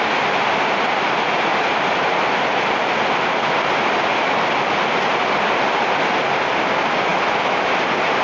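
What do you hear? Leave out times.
Heavy rain falling steadily on palm and banana leaves: an even, unbroken hiss.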